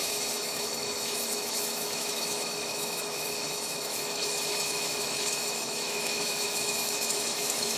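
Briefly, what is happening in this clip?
Lathe cutting a steel rotor shaft, with coolant pouring over the cut.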